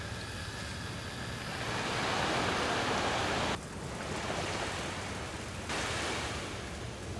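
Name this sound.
surf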